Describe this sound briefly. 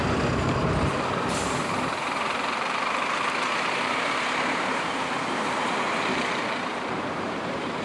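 Buses and traffic running along a town street, with a bus engine pulling away in rising and falling tones.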